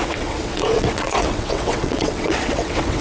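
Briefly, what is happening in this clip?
Close-up chewing of a bite of Subway sandwich: soft, irregular crunches and mouth sounds, under a faint steady hum.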